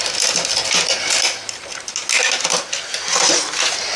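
Irregular clicks and light rattles of plastic and metal parts being handled inside a stripped-down laser printer chassis, as its wire harness and a plastic assembly by the motor are tugged at, coming in a few short clusters.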